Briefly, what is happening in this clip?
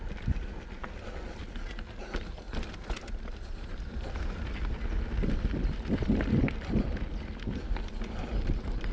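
Mountain bike rolling fast down a stony dirt trail: constant tyre rumble and crunch over gravel, with frequent sharp rattles and clicks from the bike, under heavy wind buffeting on the microphone.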